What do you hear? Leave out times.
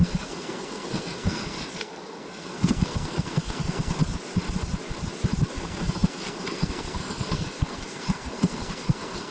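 Handheld hair dryer blowing during a blow-dry, a steady airy rush with a faint high whine, and irregular low buffeting as the airflow hits the microphone.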